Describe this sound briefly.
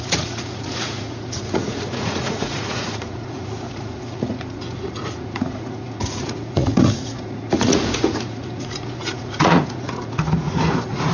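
Cardboard box and bubble wrap being handled: irregular rustling and crinkling as a package is opened and unpacked by hand. Sharp knocks come at intervals.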